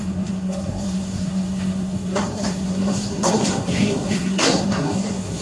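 Kitchen utensils clinking and knocking against metal cookware in an irregular run of sharp strikes that begins about two seconds in, over a steady low hum.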